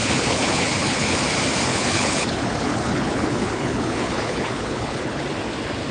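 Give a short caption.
River water rushing over rocks, a steady loud rush.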